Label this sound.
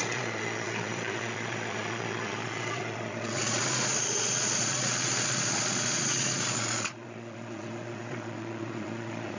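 drill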